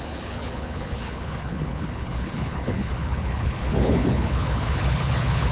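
Diesel freight locomotives approaching, a steady low engine and rail rumble that grows louder about four seconds in, between blasts of the horn.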